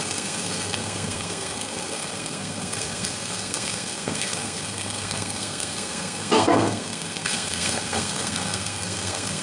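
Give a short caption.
Rice and potato layers sizzling steadily in a non-stick frying pan on the stove, with a few sharp knocks of utensils against the pan.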